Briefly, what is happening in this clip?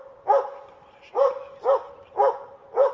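Hunting dog barking steadily at a moose during a moose hunt with dogs.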